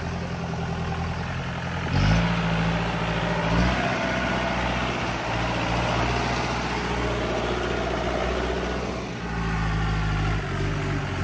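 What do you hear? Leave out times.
Mahindra 4x4 jeep's diesel engine pulling up a steep rough track.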